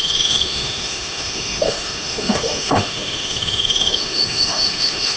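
Crickets chirping at night: a steady high chirp several times a second, with a lower trill in two spells. There is one faint knock about two and a half seconds in.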